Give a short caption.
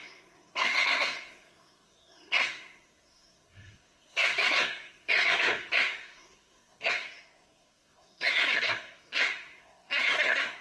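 Vervet monkey calls.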